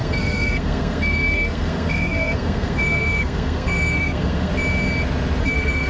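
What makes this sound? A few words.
backup alarm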